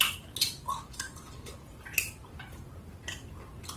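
A man chewing food: several short, faint wet mouth clicks and smacks at irregular moments, the loudest just after the start.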